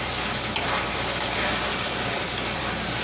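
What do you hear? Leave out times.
Flat metal spatula stirring and scraping thick tomato chutney around a stainless-steel kadai, with a low sizzle from the chutney cooking down and a few sharp taps of the spatula on the pan. The chutney is at its final stage, ready to come off the heat.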